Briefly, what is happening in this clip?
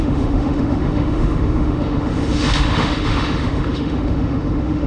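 Wind buffeting the microphone over a steady low hum.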